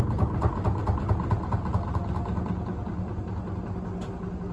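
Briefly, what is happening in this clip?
Kenmore 796.41392.511 front-load washing machine spinning a heavy, unbalanced load.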